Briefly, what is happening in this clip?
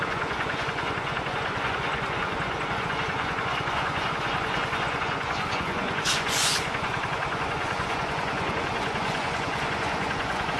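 CC 201 (GE U18C) diesel-electric locomotive running as it draws slowly nearer, its engine growing steadily louder.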